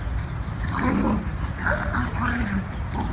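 Small puppies giving short, high yips and barks as they play-fight, a run of several calls starting a little over half a second in.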